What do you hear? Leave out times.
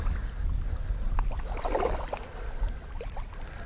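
Spinning reel cranked in short bursts while a hooked sea trout is played in, the fish splashing at the surface; wind rumbles on the microphone throughout.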